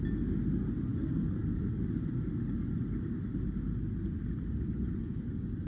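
Cigarette Top Gun GT powerboat's V8 engines running at low speed, a steady low rumble that fades slightly as the boat idles away from the dock.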